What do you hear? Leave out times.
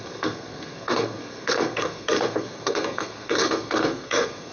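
A steel spoon clicks and scrapes against a clay pot while stirring raisins frying in ghee, about a dozen sharp strokes at uneven intervals.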